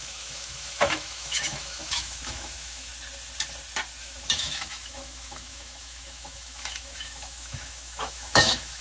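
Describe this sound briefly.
Blue crabs sizzling faintly in a hot wok, with a utensil knocking and scraping against the wok and the crab shells at irregular moments.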